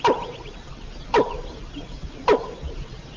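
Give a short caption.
Calls of a mandar (a rail) from a lure recording.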